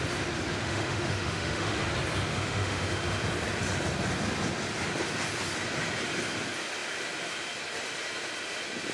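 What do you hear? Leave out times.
Loaded coal train's hopper cars rolling past at track side, a steady loud rumble of steel wheels on rail.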